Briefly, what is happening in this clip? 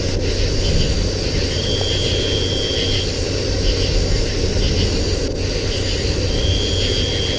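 Night insects calling.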